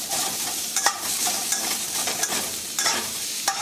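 Sliced onions, celery, ginger and garlic sizzling in hot oil in a carbon steel wok. A metal spatula stirs them and scrapes and clinks against the wok several times, unevenly spaced, over a steady sizzle.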